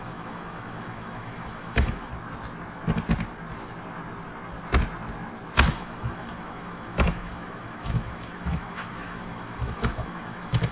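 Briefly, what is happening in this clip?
Typing on a computer keyboard: irregular keystroke clicks in short runs with pauses between.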